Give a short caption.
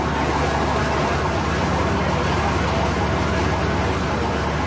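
Emergency vehicle siren wailing in a fast, even up-and-down yelp.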